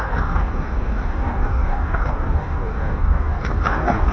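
A few short clicks and rattles from a spinning fishing reel being handled, one just after the start and a cluster near the end, over a steady low outdoor rumble.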